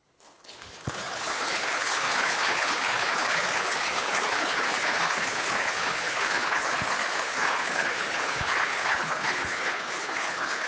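Audience applauding: the clapping starts out of near silence about half a second in, builds quickly and then holds steady.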